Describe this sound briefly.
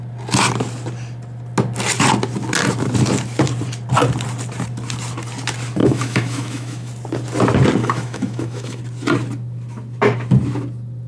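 Cardboard case of trading-card boxes being opened and its sealed boxes and packs handled.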